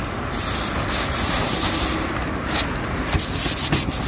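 Gloved hands rubbing and smoothing kitchen paper towels flat over a milk-carton board: a dry, scratchy paper rustle that starts about half a second in, with a few sharper scrapes near the middle.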